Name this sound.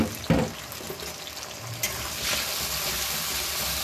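frying food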